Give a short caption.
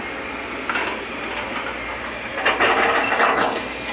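Sumitomo excavator running steadily while its bucket dumps soil and rocks into a dump truck's bed.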